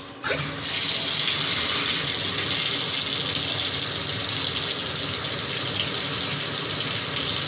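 Bathtub faucet turned on about half a second in, then water gushing steadily from the tub spout and splashing over a hand held under the stream.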